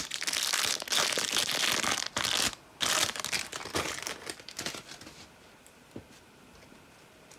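Trading card booster pack wrapper being torn open and crinkled, in bursts of crackling that die away about four and a half seconds in.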